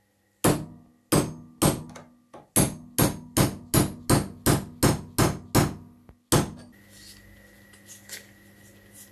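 A hammer striking a punch to drive a new stainless steel spring pin into a breast drill's gear: about fifteen sharp, ringing metal-on-metal blows that start slow and quicken to about three a second, then stop.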